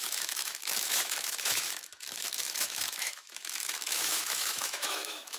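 Clear plastic packaging being crinkled and pulled open by hand, a continuous rustling with short lulls about two and three and a half seconds in, fading out near the end.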